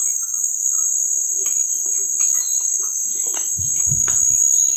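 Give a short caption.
Steady high-pitched insect drone.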